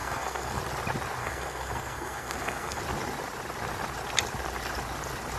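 Forest trail ambience: a steady rushing noise with a low rumble, a few faint short high chirps, and one sharp click about four seconds in.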